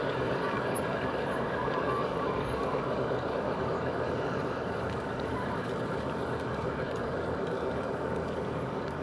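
G scale model double-stack train rolling past: a steady rumble of the cars' wheels on the track, easing slowly as the lead locomotives move away.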